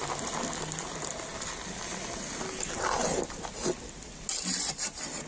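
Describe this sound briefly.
Jujubes frying in hot mustard oil in a metal kadai sizzle loudly as melted jaggery goes in.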